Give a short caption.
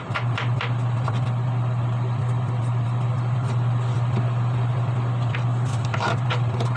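A steady low hum throughout, with light scrapes and clicks now and then from a kitchen knife peeling a bottle gourd.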